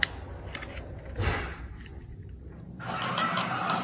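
Small handling sounds of an adhesive mounting strip and a plastic clock movement: a sharp click just after the start and a brief rustle of the strip's paper liner about one and a half seconds in. From about three seconds on there is a steadier background of handling and room noise.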